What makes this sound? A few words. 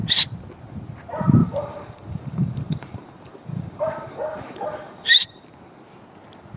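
dog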